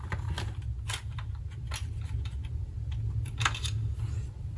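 Irregular light clicks and taps of hands and a small tool working on the plastic case of a portable cassette tape recorder as it is opened, over a steady low hum.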